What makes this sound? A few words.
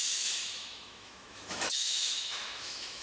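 martial arts uniform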